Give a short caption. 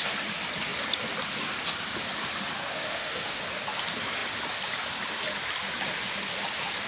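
Shallow forest stream running over stones, a steady trickling rush of water.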